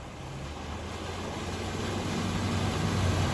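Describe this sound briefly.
Jeep Cherokee XJ wading a shallow creek, its engine running under the splash of water around the tyres.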